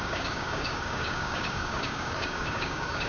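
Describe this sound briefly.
Fasco Vanity Fair ceiling fan, its flywheel broken and housing loose, running very slowly on low.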